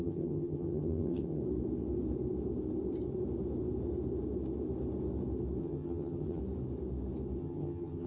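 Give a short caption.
Steady low rumble of an airliner rolling along the runway, heard inside the cabin: engine drone and wheel noise.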